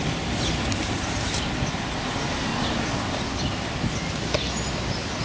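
Street noise: a steady rush of wind and passing car traffic.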